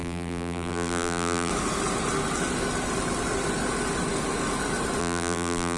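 Vapor blasting cabinet running: the blast gun sprays water-and-abrasive slurry with compressed air against a rusty cast-iron BSA cylinder block, with a steady hum from the cabinet's pump underneath. The hiss grows brighter near the end.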